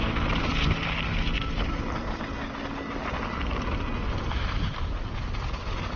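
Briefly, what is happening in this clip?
Wind rushing over a helmet-mounted camera's microphone as a Mongoose Ledge X2 mountain bike rolls fast down a dirt trail, its tyres running on packed dirt. There are a few short knocks from bumps.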